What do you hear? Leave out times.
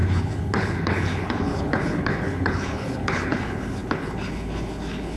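Chalk writing on a blackboard: an irregular run of sharp taps and short scratchy strokes as letters are chalked.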